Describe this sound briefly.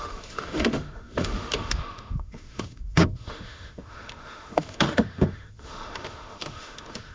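Irregular knocks, clicks and rattles of fishing gear handled on a plastic fishing kayak: a fish lip-gripper, rod and lure knocking against the hull and deck while a landed barracuda is unhooked and laid down.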